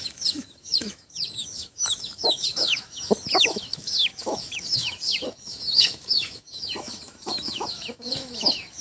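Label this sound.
chicken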